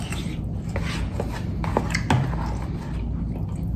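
A man chewing a forkful of soft taco, with faint wet mouth clicks and smacks, the sharpest a little after two seconds in.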